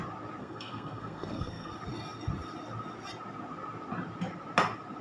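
A few light clicks and knocks of a metal palette knife against the cake and aluminium turntable while cream is spread for a crumb coat, the loudest knock near the end. A steady high-pitched hum runs underneath.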